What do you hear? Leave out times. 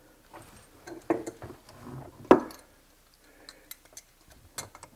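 Scattered small clicks and light metallic clatter of hands threading a braided supply tube's nut onto a brass pump fitting and handling a pair of pliers.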